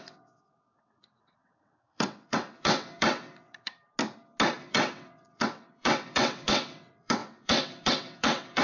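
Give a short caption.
Ball-peen hammer striking a steel pin punch to drive a tight old cross pin out of an RC car drive shaft (dog bone) held in a bench vise. Sharp metallic strikes with a slight ring come in short bursts.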